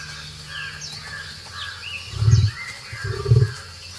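Forest birds chirping over and over with short falling calls, over a steady low hum that stops about one and a half seconds in. Two short, deep thuds sound near the middle and about a second later.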